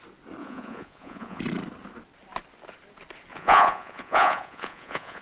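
A dog barking about three times in the second half, short loud barks, over scattered sharp clicks of a horse's hooves on a dirt lane.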